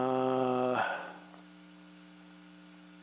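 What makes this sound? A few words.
human humming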